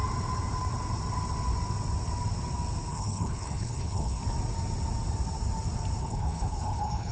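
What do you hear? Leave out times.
Distant jet engines of a Boeing 767-400 on the runway: a low rumble under a whine that slowly falls in pitch as the engines wind down.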